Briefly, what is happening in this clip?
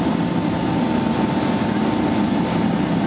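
Steady roar of a Boeing 767-300's jet engines and rushing air heard inside the economy cabin during the climb-out.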